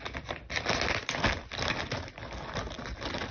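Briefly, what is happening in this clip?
Clear plastic zipper bag crinkling and rustling as a hand opens it and reaches inside, with sharp crackles throughout.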